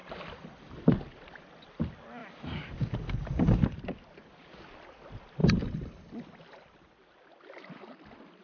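Water rushing around a kayak on a swift river, with wind buffeting the microphone and a few sharp knocks and bumps, the loudest about five seconds in. It fades quieter near the end.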